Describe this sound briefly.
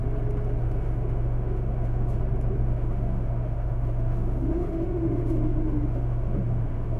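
Isuzu Erga city bus's four-cylinder diesel engine idling steadily, heard from inside the cabin.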